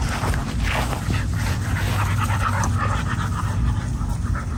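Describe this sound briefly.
XL American Bully puppies panting.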